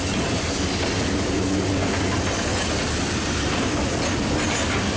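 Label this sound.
freight train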